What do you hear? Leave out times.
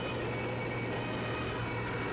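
German two-tone emergency sirens (Martinshorn) from several ambulances and emergency doctor cars, their alternating high-low notes overlapping out of step, over engine and road traffic noise.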